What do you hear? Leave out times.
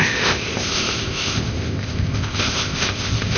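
Soft rustling of a nylon rain jacket being handled and taken off.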